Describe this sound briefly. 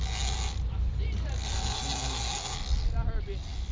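Sportfishing boat under way at sea: a steady low rumble of engine and wind on the microphone.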